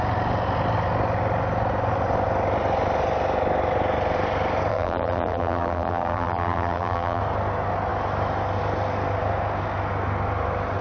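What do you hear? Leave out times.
The AT-10 blimp's propeller engines running steadily, a continuous droning hum whose pitch shifts slightly now and then as the crew handle the ship on the ground.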